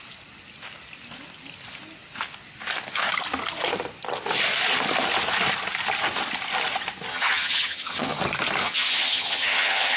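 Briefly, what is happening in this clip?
Water poured from a plastic dipper into a plastic basin several times, splashing and sloshing.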